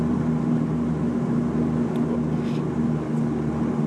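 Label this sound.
airplane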